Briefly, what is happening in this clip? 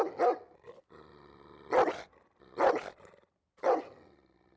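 Dog barking.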